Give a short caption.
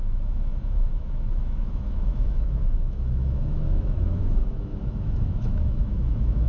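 Small sports car's engine and exhaust running under way, with road noise.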